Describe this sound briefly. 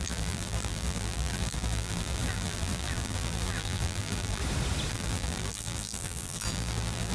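Feeder rod being cast.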